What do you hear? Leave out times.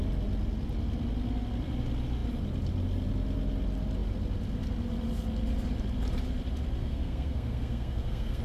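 Scania N230 bus's diesel engine running under way, heard on board, its note rising and falling as the bus drives.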